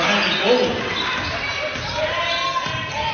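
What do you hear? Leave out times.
Basketball game sounds echoing in a large gym: a ball bouncing on the hardwood court, with indistinct shouting and chatter from players, coaches and spectators.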